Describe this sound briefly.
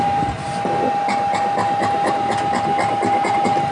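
Tailor's scissors cutting through folded fabric.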